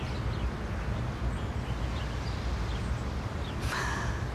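Outdoor background ambience: a steady low rumble with faint bird chirps, and a woman's short crying sob about four seconds in.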